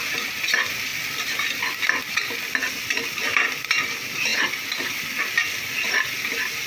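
Sliced onions and green chillies sizzling in hot sesame oil in an aluminium pressure cooker as they are sautéed, with a spoon scraping and tapping irregularly against the pot.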